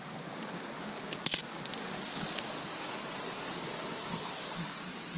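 Steady rushing noise of wind over the microphone and bicycle tyres rolling on concrete while riding, with a sharp clack about a second in.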